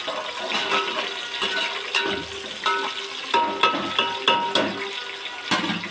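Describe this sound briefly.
A metal utensil clinking and scraping against a cooking pot.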